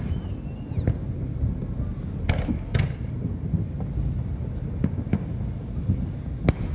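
Fireworks shells bursting in an irregular series of sharp bangs, about nine in all, the loudest about six and a half seconds in, over a steady low rumble.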